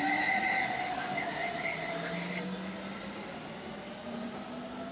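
Hamburg S-Bahn class 474 electric train pulling out of the station, its traction motors whining in several tones that slowly slide in pitch over a rumble of wheels, fading as it draws away.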